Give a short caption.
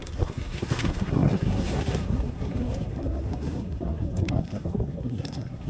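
Wind noise on the microphone over seawater sloshing and splashing irregularly around people wading chest-deep and pushing a bamboo raft.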